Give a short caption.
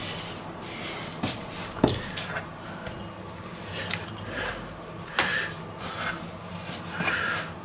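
Hands kneading pizza dough on a floured wooden board: soft, irregular rubbing and pressing, with a few light knocks on the board.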